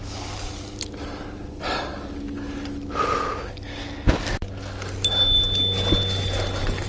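A mountain biker breathing hard and gasping. About halfway through there is a sharp knock as a gloved hand comes up against the helmet camera.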